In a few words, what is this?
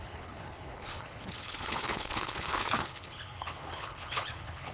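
bird wings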